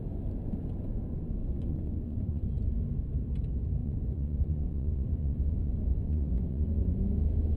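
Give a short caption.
BMW 118d's four-cylinder turbodiesel engine heard from inside the cabin while driven hard, its note rising with the revs and dropping back at gear changes.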